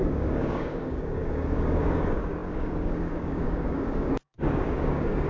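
Motorcycle engine running steadily while riding, under wind noise. The sound cuts out completely for a moment about four seconds in.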